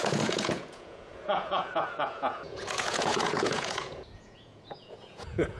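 A cordless-drill-powered repeating slingshot gun firing in two rapid bursts of clattering shots, each about a second long, the second about three seconds after the first.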